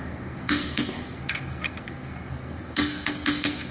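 Click-type torque wrench tightening the connecting-rod cap bolts of a Chevrolet 409 V8: a sharp click about two-thirds of a second in and another just after, then a quick run of four clicks near the end, each click the wrench signalling that a bolt has reached its torque spec.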